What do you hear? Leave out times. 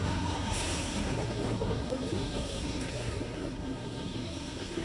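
CSX freight train's diesel locomotive sounding its multi-chime horn for a grade crossing.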